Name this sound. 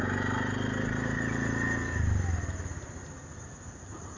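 vehicle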